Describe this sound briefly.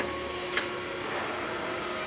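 Hydraulic tightening gun of a clamp carrier running steadily, driving the clamp screws tight.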